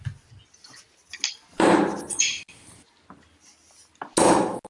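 Steel-tip darts thudding into a bristle dartboard: two throws, each a sharp hit with a short fading tail, about two and a half seconds apart. Faint low knocks at the start come from darts being pulled out of a board.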